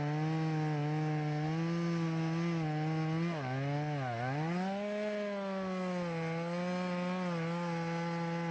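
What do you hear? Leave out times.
Stihl MS 170 two-stroke chainsaw running at high revs while cutting wood, its pitch wavering as the chain bites.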